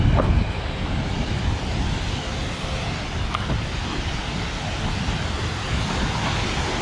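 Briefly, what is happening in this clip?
Rushing waterfall, a steady roar of falling water that grows slowly louder as it is approached.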